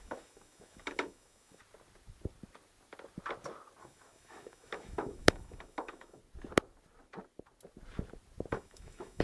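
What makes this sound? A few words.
footsteps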